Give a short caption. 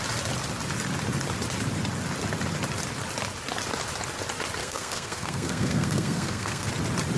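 Steady rain with a dense patter of drops.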